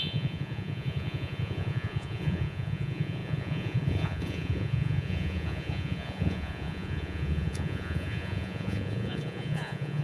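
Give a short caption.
Indistinct voices over a steady low rumble.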